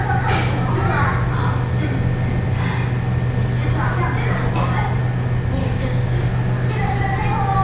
In the restaurant, Freezer Noise, Television sound, Sony PCM D50 + Soundman OKM II
Yonghe District, New Taipei City, Taiwan, 7 August 2013